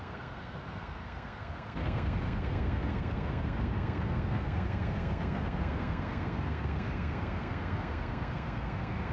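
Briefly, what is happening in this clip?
Jet airliner passing low overhead on landing approach.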